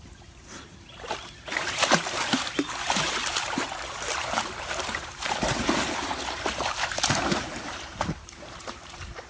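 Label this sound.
swimming dog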